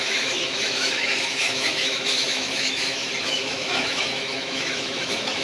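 Loaded coal gondola wagons rolling past on the track: a steady noise of steel wheels on rail, with a sharp clack about one and a half seconds in and another about four seconds in.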